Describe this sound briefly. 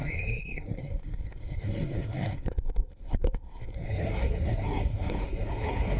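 Heavy rushing water from a large waterfall falls and sprays onto an open tour speedboat, over the boat's running engine.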